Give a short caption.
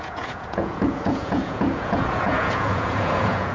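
Knuckles knocking on a front door.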